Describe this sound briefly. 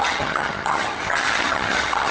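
A table tennis rally.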